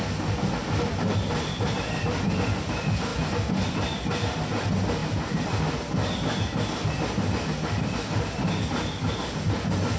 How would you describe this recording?
Summer Carnival in Fuzine. You can hear a bell ringers on this recording.